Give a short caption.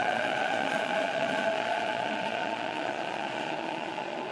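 Subway train pulling away and accelerating. Its electric motors whine in several tones that climb slowly in pitch, over a steady high squeal.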